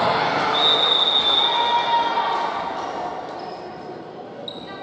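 Players and spectators cheering and shouting in a large gym as a volleyball point is won. The noise is loudest at first and dies away over about three seconds.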